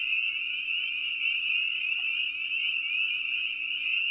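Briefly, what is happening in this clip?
Loud, dense chorus of many frogs calling at once: a high-pitched mass of overlapping trills.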